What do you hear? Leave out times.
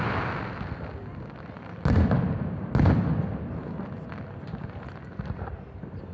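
Aerial firework shells bursting.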